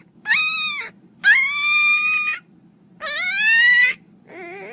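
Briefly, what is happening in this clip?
Miniature pinscher puppy crying loudly: five high-pitched whining cries in a row, the third the longest and the last one softer and wavering.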